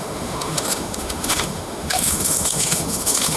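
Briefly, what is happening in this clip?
Metal spoon stirring and scraping dry flour in an enamel bowl.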